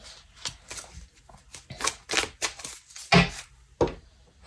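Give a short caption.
Hands shuffling and handling a tarot deck: irregular soft card flicks and clicks.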